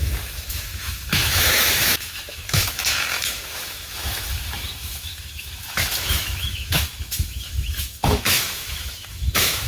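Rustling with scattered swishes and knocks over a steady low rumble. The loudest bursts come about one and a half seconds in and again near the end.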